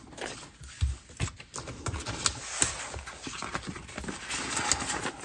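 Paper bills and cards being handled on a tabletop: faint rustling with scattered light taps and soft knocks, the rustling growing denser toward the end.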